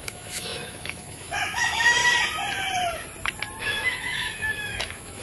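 Rooster crowing: one long crow about one and a half seconds in, then a fainter crow about a second later.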